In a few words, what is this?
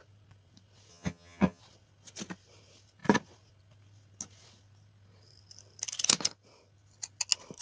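scissors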